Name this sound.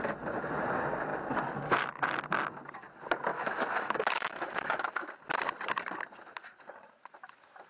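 car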